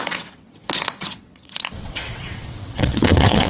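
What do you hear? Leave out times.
Glossy slime being squeezed, pressed and stretched by hand, giving irregular wet squelches and sharp pops as trapped air bubbles are squeezed out.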